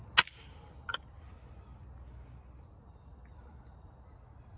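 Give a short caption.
An antler billet strikes a flint point in percussion knapping.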